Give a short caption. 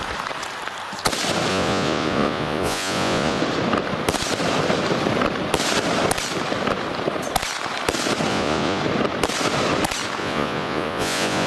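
Consumer firework battery (a 16-shot Festa & Fireworks 'Monster' cake) firing shot after shot.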